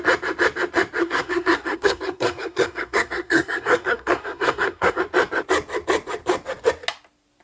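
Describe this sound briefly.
Coping saw cutting a bird's eye maple blank held in a vise.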